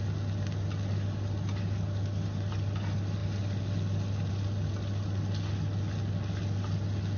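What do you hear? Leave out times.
Potatoes, onions and spice paste frying and sizzling steadily in a speckled nonstick frying pan over a gas burner, with a steady low hum underneath.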